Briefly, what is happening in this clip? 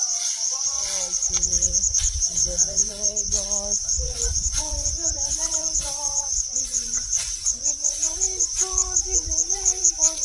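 Crickets chirping in a steady, rapid, unbroken pulse, with a faint low voice-like sound wandering beneath it.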